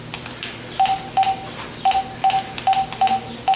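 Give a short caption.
Mobile phone keypad being dialled.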